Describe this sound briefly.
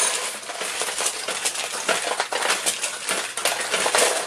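Steel pachinko balls clattering down through the brass pins of a 1975 Sankyo pachinko machine, a dense, continuous run of metallic clicks and clinks.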